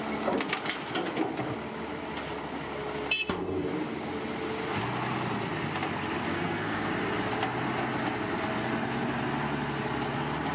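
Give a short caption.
Heavy vehicle engine running steadily.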